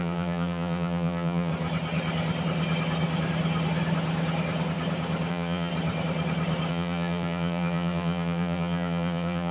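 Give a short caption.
Large band sawmill running with a steady, constant hum, its blade sawing through a huge trembesi (rain tree) log.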